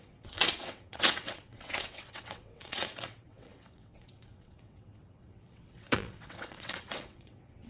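Thin plastic crinkling in a handful of short bursts, with a sharp click about six seconds in followed by more crinkling.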